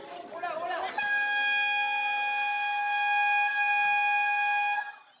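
Basketball game horn sounding one steady, loud tone for about four seconds, starting about a second in and then cutting off: the buzzer marking the end of the quarter.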